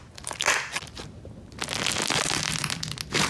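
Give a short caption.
Hands squishing and stretching a big batch of slime packed with foam beads, giving irregular bursts of squishing and crunching.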